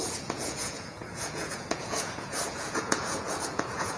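Chalk scratching on a blackboard as a word is written by hand, with a few sharp taps of the chalk against the board.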